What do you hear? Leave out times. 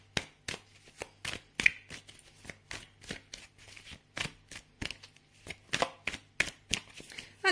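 A deck of tarot cards being shuffled by hand.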